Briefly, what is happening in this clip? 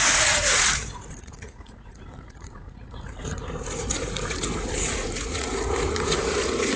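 Water splashing and sloshing in several bursts as a cast net holding a large carp is hauled in at the edge of a river pool.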